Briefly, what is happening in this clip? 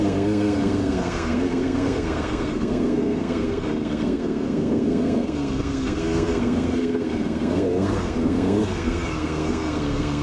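Dirt bike engine being ridden hard, its pitch rising and falling over and over as the throttle is worked on and off.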